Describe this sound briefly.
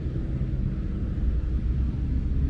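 Steady road traffic: the low, continuous engine rumble of passing vehicles.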